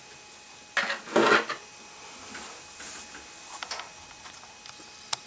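Handling noise of a circuit board and tools: a short two-part clatter and rub about half a second in, then a few light clicks near the end.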